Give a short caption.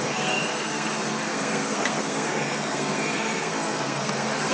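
Steady machine hum and hiss in a large shop, with a few light clicks and knocks from the cab door of a Kubota RTV-X1140 being handled and adjusted.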